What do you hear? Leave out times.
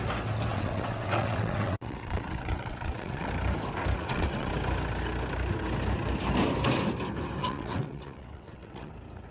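Mahindra farm tractors' diesel engines running as the tractors drive past pulling trolleys.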